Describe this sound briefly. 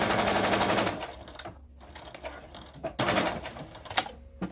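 Electric sewing machine stitching at a steady, fast speed.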